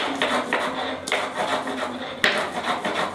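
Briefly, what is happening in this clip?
A shil-nora grinding stone and roller crushing green chilies into a paste.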